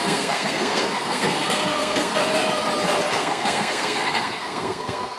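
An electric multiple-unit (EMU) local train passes at close range, its wheels clattering over the rail joints. A faint steady squeal comes from the wheels on the curve. The sound eases off near the end as the last coaches go by.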